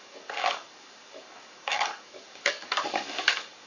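Rustling and scraping of a small canvas and craft materials being handled and turned on a wooden tabletop: a few short bursts, with a quick cluster near the end.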